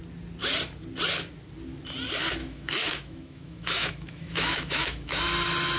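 J.C.K Kawasaki 21V cordless drill given about eight short trigger pulses, each a brief rising whir, while its keyless chuck is held by hand to tighten the bit. Near the end it runs steadily for about a second.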